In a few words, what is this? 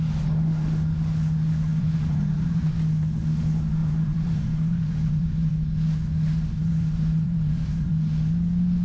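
jet ski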